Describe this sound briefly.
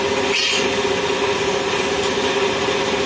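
A young tabby cat giving short, high-pitched meows.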